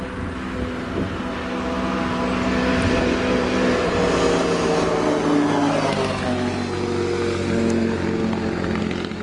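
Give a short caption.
Fendt tractor's engine running as it pulls a twin-rotor rotary hay rake through cut hay.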